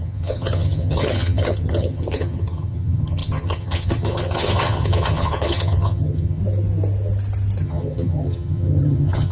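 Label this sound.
plastic packet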